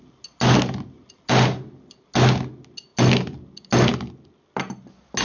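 A large steel adjustable wrench hitting a Sony Ericsson Xperia Active smartphone lying on a tabletop: about eight heavy blows, a little under a second apart, each a dull thud.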